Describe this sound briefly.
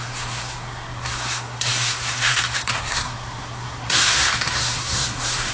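Hand float scraping over wet concrete in a small wooden form, in repeated short strokes as the slab surface is smoothed.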